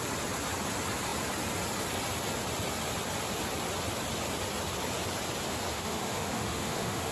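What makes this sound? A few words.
creek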